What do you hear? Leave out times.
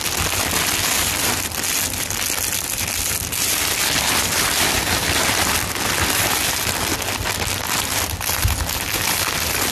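Clear plastic wrapping on folded fabric packs crinkling and rustling as the packs are handled, a long run of irregular crackles.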